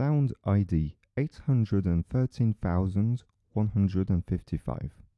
Speech > Solo speech
Saying the sound ID of this sound. Used a Shure Sm57 and A2WS windshield. And a Tascam FR-AV2 Applied a compressor and limiter.